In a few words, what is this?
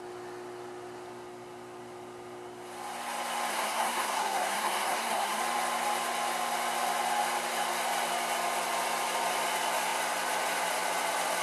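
hair dryer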